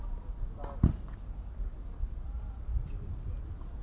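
Tennis ball struck with a racket: one sharp, loud pop about a second in, over a steady low rumble of wind on the microphone.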